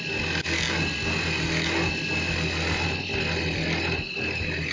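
CNC1310 desktop CNC router's spindle milling a steel plate with a small face mill: a steady low hum and high whine, with the cutting noise swelling about once a second.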